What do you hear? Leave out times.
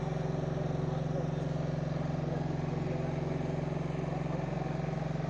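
An engine running steadily at one unchanging speed, its hum constant throughout, with faint voices behind it.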